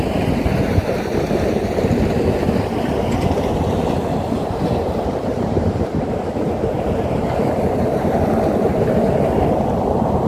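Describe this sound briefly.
Outdoor street ambience: a steady low rumble of road traffic.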